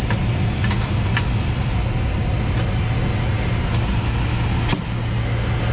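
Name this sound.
furnace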